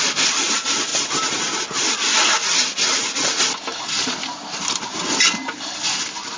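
Rubber-gloved hand smearing baking soda paste over the oven's floor and side walls, a faint rubbing in uneven strokes.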